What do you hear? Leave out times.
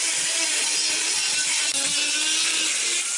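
Electric angle grinder with a sanding disc running against a wooden board: a steady, loud hiss of abrasive on wood over the motor's slightly wavering whine.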